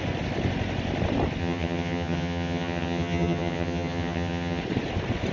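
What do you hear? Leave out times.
Tractor engine idling steadily.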